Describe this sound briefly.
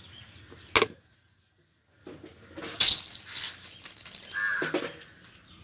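Washed, drained rice tipped out of a perforated steel colander into a steel vessel.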